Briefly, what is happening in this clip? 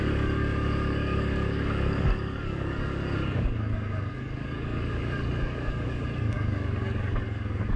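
Off-road vehicle engine running steadily while driving a trail, with frequent knocks and rattles from the machine jolting over rough ground.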